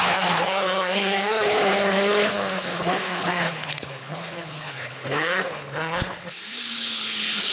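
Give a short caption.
Rally cars driven hard on a tarmac stage, their engines revving up and dropping back again and again as they brake, shift gear and accelerate through the bends, loud and close.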